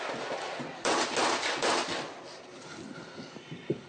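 Rifle gunfire: three loud shots in quick succession about a second in, each trailing off in an echo, then a single fainter crack near the end.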